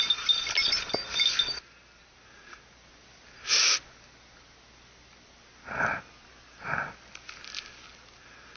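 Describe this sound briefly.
Small metal bell, of the kind hunting dogs wear, ringing and jangling.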